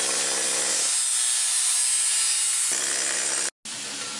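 Cordless angle grinder grinding down the edge of a steel truss plate, a harsh steady grind that stops abruptly about three-quarters of the way through.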